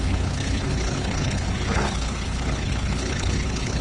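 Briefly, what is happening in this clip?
Heavy equipment diesel engine running steadily.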